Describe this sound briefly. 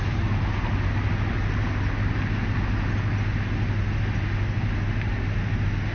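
Steady city road-traffic noise: a constant low rumble of cars, buses and scooters, with no single vehicle standing out.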